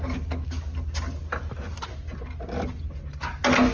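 Light metallic clicks and rattles of a truck's AC condenser being worked loose from its mounts, then a louder, short clattering scrape near the end as it comes free. A steady low hum runs underneath.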